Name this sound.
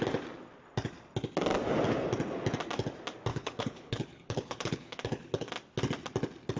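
fireworks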